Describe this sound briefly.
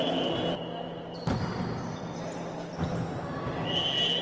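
Volleyball being played in a large echoing hall: sharp smacks of the ball being hit, about three of them, under steady spectator chatter.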